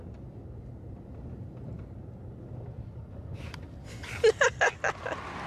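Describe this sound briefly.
Steady low road and engine hum heard from inside a moving vehicle's cabin.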